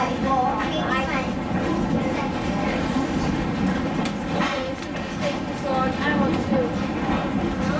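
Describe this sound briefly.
Steady rolling noise heard inside a vintage wooden passenger coach moving along the track: a continuous rumble of wheels on rail, broken by a few sharp knocks.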